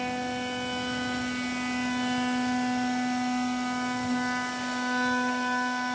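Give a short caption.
CNC router spindle running at a steady whine while its bit cuts a raised-panel profile into a wooden board.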